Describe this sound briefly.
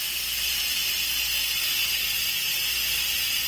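Instant Pot electric pressure cooker venting steam through its release valve during a quick release of pressure after cooking at high pressure: a loud, steady hiss.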